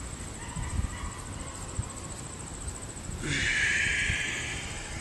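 Insects chirping steadily in a high, fast-pulsing trill. About three and a half seconds in, a long breathy exhale hisses out suddenly and fades over a second and a half, the out-breath of a cat-cow breathing cycle.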